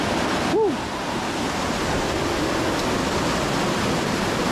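Steady rush of a waterfall's falling water, with one short "woo" shout from a person a little under a second in.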